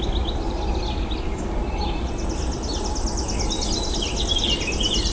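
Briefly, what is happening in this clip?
Wild birds singing and chirping over a steady low rumble.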